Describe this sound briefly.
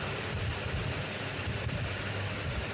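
Room noise with a steady low hum, broken by irregular soft low knocks from handling.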